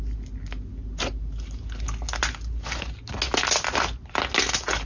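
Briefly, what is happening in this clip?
DIY clay fizz slime being kneaded and stretched by hand as dry clay and foam chunks are worked into a white slime base.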